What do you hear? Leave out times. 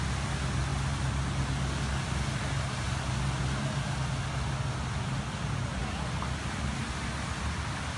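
Motor traffic on a flooded road: car engines running and tyres swishing through standing water, making a steady hiss.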